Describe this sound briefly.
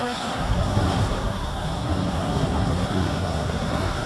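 DJI Phantom 2 quadcopter's motors and propellers whining close to the on-board microphone, the pitch gliding up and down as the throttle changes.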